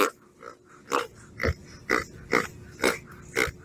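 A run of short pig oinks, about two a second.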